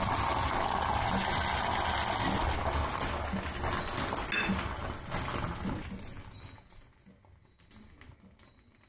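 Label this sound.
frying egg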